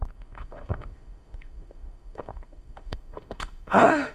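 A person gulping milk from a glass, with small wet swallowing and mouth clicks, then near the end a loud breathy gasp through an open mouth as the chili heat burns.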